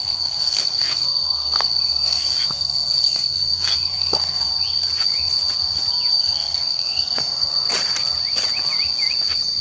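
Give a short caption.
A steady, high-pitched drone of insects in tropical forest, with footsteps and rustling on a leaf-strewn path and a few short chirps.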